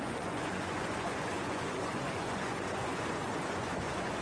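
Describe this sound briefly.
A rocky woodland creek flowing over stones, a steady rushing of water.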